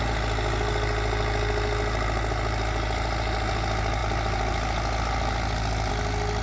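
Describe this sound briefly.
Belarus MTZ-50 tractor's four-cylinder diesel engine running steadily under load as it hauls a trolley loaded with mud up an earth ramp.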